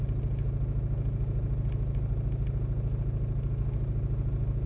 berlin: liberdastraße - the city, the country & me: generator
the city, the country & me: august 20, 2010
Berlin, Germany, 20 August 2010